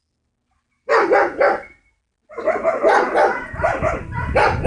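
Dogs barking in high, sharp barks: three quick barks about a second in, then after a short pause a fast, continuous run of barking. A low rumble sits under the barking in the second half.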